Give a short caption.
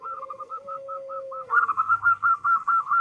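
Zebra doves (perkutut) cooing.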